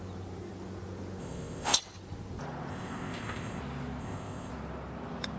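A golf club striking a ball off the tee: one sharp crack about one and a half seconds in, over a steady low hum. A fainter click follows near the end.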